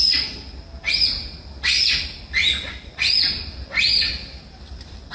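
Baby monkey crying: a faint run of short, high, squealing calls, each one falling in pitch, about seven of them a little under a second apart.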